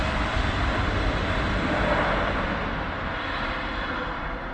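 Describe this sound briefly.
Boeing 777-200LR's twin jet engines during a landing.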